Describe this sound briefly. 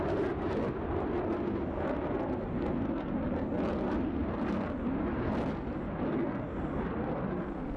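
F-15 Eagle twin-engine fighter jet flying past overhead: a loud jet roar with a crackling edge, its tone sweeping as the jet passes.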